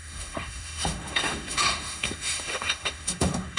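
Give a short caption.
Irregular metallic clicks and clanks of a breaker bar and socket being worked on the wedge bolts of a Farmall Super M-TA's rear wheel hub as the bolts are loosened.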